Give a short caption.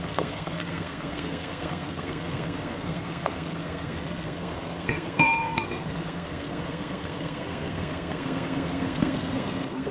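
Chilli-garlic mixture frying in oil in a nonstick pan, a steady sizzle over a low hum.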